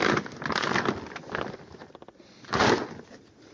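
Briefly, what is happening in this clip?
Large plastic sacks of dry cat food crinkling and rustling as they are handled and moved, in several separate bursts with short pauses between.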